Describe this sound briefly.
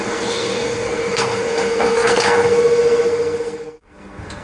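Light clicks and taps of steel carrier tubing being handled and fitted on a bicycle frame jig, over a steady hum.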